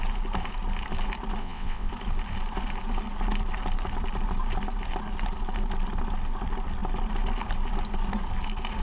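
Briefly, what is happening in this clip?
Steady wind and movement rumble on a body-worn camera's microphone as a hiker walks.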